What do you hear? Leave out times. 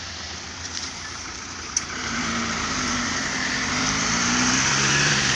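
A car driving past.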